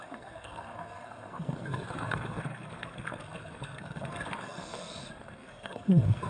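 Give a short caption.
Scuba regulator breathing heard underwater.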